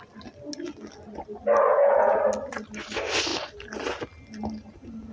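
Close-miked chewing and mouth noises of a man eating rice and meat by hand. About two seconds in there is one loud short sound, and a noisier burst follows about three seconds in.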